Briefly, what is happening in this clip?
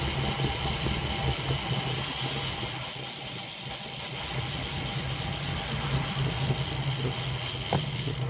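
Wind rushing over the microphone of a camera on a road bike riding at about 20 mph, with motor traffic on the road.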